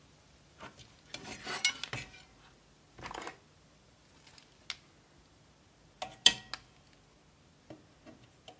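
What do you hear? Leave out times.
Handling noises of a steel ATX power supply case and hand tools: irregular clinks, clicks and knocks as the case is turned over and pliers and a screwdriver work against the case and its fan cover.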